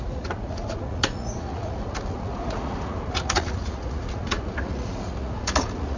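Sharp clicks and rustles of small plastic parts packets being handled and snipped open with small scissors, over a steady low hum, with pigeons cooing faintly in the background.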